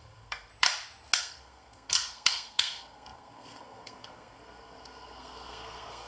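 Sharp plastic clicks and snaps as a plastic opening pick pries along the edge of a Samsung Galaxy Tab 3 Lite 7.0's back cover and the cover's clips snap loose. About six come in quick succession over the first three seconds, then one more near the end.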